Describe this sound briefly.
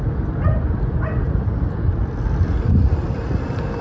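Steady rumble of wind on the microphone and tyres rolling over asphalt while riding along an empty road.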